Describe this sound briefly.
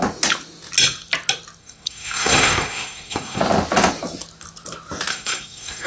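Close-up eating sounds.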